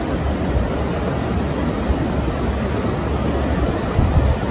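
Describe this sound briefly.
Floodwater rushing through a town street, a loud steady roar.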